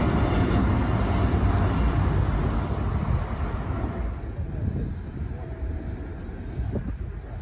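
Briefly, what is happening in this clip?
Jet engines of a departing Boeing 777 climbing away after takeoff.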